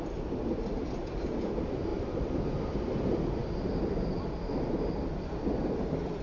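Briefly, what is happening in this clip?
Koleje Mazowieckie electric multiple unit passing close beneath, with a steady rumble of wheels on the rails.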